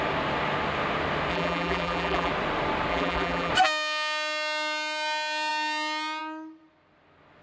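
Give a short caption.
Electric locomotive running with a steady hum and rumble as it pulls a passenger train out.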